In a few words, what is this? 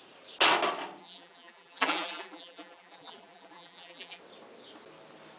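metal shear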